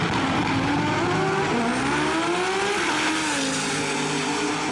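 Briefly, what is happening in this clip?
Two drag-racing cars launching and accelerating hard down the strip, their engine notes climbing in pitch and dropping back at each gear change. The sound fades slowly as they pull away.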